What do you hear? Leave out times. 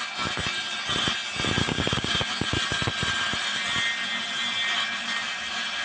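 Table saw built into a wooden bench, its circular blade running and ripping a sheet of board.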